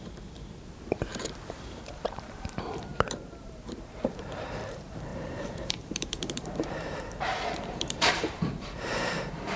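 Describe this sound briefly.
A ratcheting click torque wrench (Wera Click-Torque) tightening cable-lug bolts on a battery terminal to 8 newton metres: irregular clicks from the ratchet and tool, with short stretches of scraping.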